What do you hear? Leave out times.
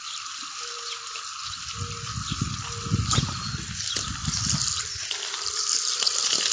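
Water jetting steadily from a garden hose spray nozzle and splashing and spattering off a capuchin monkey's hand held in the stream.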